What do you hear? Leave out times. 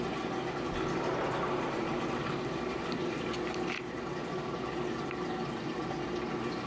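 Marine aquarium's water circulation running: steady flowing, trickling water with a steady pump hum.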